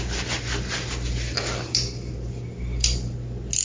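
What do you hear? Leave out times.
Hand ratchet clicking as it turns a magnetic oil drain plug into a GY6 scooter engine.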